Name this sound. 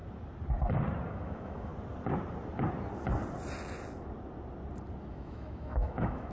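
fireworks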